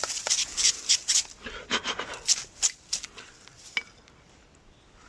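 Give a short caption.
A bundle of dry grass tinder handled and pulled apart by hand.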